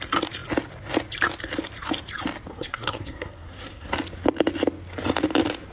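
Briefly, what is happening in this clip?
A person biting and chewing frozen frost ice mixed with buckwheat, close to the microphone: a dense, fast run of crisp crunches.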